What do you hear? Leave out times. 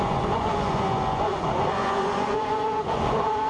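Osella FA30 sports-prototype race car's engine, heard onboard under full acceleration up a hill-climb course.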